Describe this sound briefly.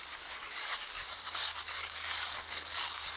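Dry leaves and undergrowth rustling and crackling, as from walking through brush, over a steady low rumble.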